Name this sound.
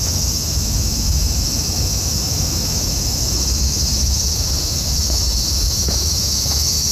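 insects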